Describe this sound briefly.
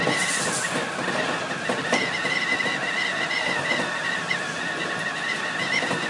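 Keihan electric commuter train running at speed, heard from inside the front car: a steady rumble of wheels on rail under a high, wavering whine from the drive.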